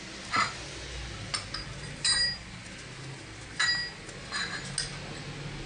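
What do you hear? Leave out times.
Rusty old bicycle bell giving about seven short metallic clinks, some with a brief ring, as it is worked by hand.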